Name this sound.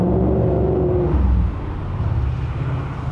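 car engine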